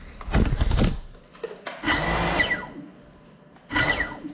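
Small FPV drone's motors revving in three short bursts, a high whine that drops sharply in pitch each time the throttle is cut.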